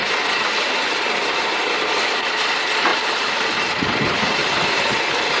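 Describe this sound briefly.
Tractor backhoe's engine running steadily while it digs.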